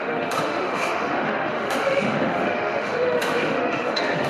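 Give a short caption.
Badminton rally.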